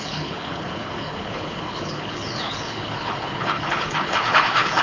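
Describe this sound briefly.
Metal nail-art tool stirring and scraping neon pigment into gel in a plastic palette well.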